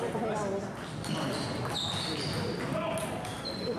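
Celluloid-type table tennis balls clicking off paddles and tables in a series of sharp ticks, over a background of voices.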